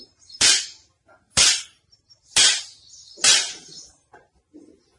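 Five loud, sharp hand slaps on a person's body, about one a second, each a crisp smack with a short ring.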